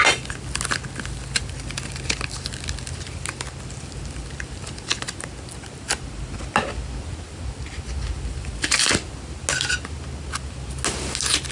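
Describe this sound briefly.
Slime and foam being squeezed and pulled out of a thin plastic container by hand: irregular sticky crackles and pops with a few sharper clicks, and the plastic crinkling.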